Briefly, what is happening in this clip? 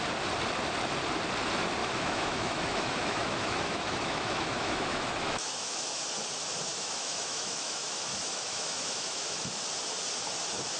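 Mountain stream rushing and splashing over rocks, heard first through the Panasonic HC-V700 camcorder's built-in microphone.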